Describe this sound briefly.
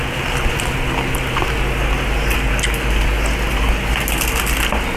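Close-up chewing and crunching of crispy deep-fried pork knuckle skin, with irregular sharp crackles, over a low steady hum.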